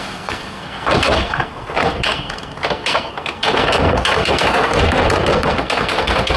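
Knocks and rattling at a wooden door being worked by hand, turning into a loud, continuous rattle about three and a half seconds in: someone trying to open a door that won't open.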